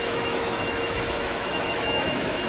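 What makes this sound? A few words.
machine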